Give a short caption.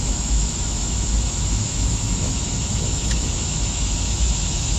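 Outdoor ambience: a steady high insect hiss, like crickets.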